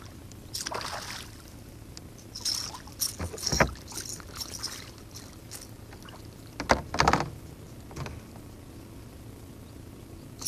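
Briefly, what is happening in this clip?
A hooked largemouth bass splashing at the surface beside a plastic kayak while it is played and landed.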